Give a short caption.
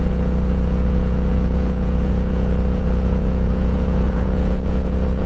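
Motorcycle engine running steadily at an even cruising speed, with a low rush of wind and road noise; the engine pitch holds constant throughout.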